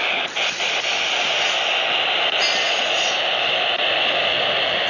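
Freight cars rolling past close by: a steady rush of steel wheels on rail, with a few clicks in the first second as wheels cross rail joints.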